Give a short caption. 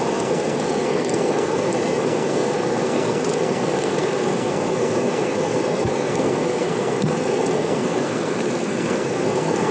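Steady rushing noise of car-wash tunnel machinery heard from inside a car.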